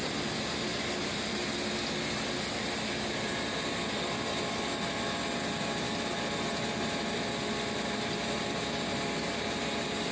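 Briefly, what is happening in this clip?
Bertoli HA33037 high-pressure homogenizer running: a steady mechanical hum from its motor-driven three-piston pump.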